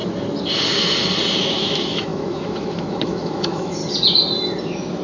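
Vape draw on an e-cigarette: a steady hiss of air pulled through the firing atomizer for about a second and a half, followed by the exhale. A few short bird chirps come near the end, over a steady low background noise.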